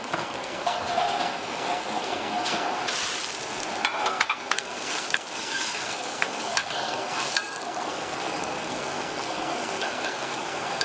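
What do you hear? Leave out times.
Noodles sizzling in hot oil in a wok while a metal spatula stirs and scrapes them, with a few sharp clinks of the spatula against the pan.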